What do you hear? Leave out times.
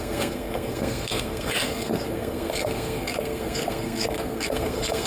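Metal hand tools clicking and clinking against a motorcycle engine as a wrench is worked on it.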